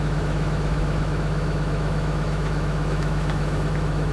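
A steady low engine hum that holds even throughout, with a few faint light clicks near the start and about three seconds in.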